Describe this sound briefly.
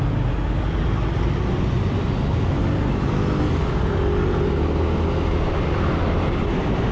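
Yamaha motor scooter riding in dense city traffic: a steady low engine and road rumble under a continuous wash of surrounding traffic noise.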